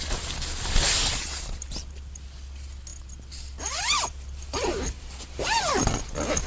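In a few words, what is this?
zipper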